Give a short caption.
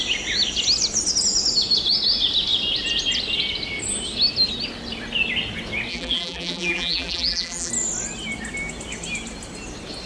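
Several songbirds singing at once, a dense chorus of quick rising and falling chirps and warbles. A high buzzing trill comes and goes a few times.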